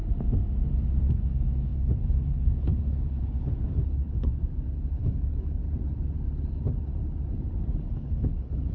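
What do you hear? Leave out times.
Car driving on a wet, slushy road, heard from inside the cabin: a steady low rumble of engine and tyres.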